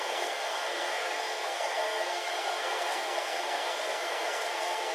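Steady, even rushing noise like a fan or air blower running, with no change in level.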